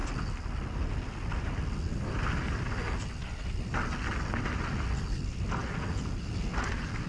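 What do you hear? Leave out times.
Canyon Strive mountain bike running fast down a dirt trail: steady wind rush on the microphone mixed with the rolling noise of knobby tyres and the rattle of the bike, dipping briefly now and then.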